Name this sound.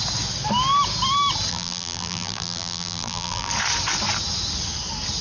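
animal call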